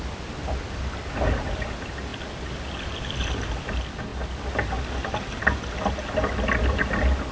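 Double-bladed kayak paddle dipping and pulling through the water, a stroke about every two seconds, with splashes and drips off the blades, over a steady low rumble.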